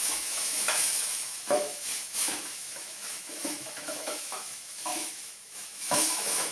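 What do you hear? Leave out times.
Rustling and clattering of someone rummaging through a bag of empty plastic toiletry bottles and tubes, with several sharper knocks of containers against each other.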